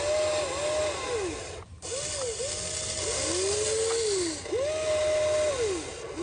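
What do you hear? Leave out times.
Electric motors of a radio-controlled toy excavator whining as the boom, arm and bucket move, about a dozen separate runs, each rising in pitch as it starts, holding and dropping as it stops.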